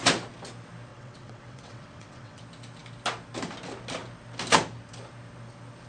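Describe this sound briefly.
Plastic toner cartridges being handled and pushed into the cartridge slots of an HP Color LaserJet CP4005 printer: a series of irregular clicks and knocks as they slide in and seat.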